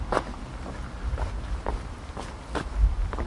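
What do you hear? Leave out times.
Footsteps of a walker on paths and cobblestones, heard as a string of sharp steps.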